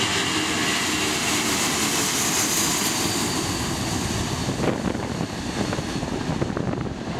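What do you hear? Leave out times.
Boeing C-17 Globemaster III's four Pratt & Whitney F117 turbofans at takeoff power.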